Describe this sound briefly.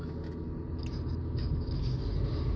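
Inside a car driving over a rough, unpaved dirt road: a low rumble from the tyres and body, with rattling and clicking from loose things in the cabin.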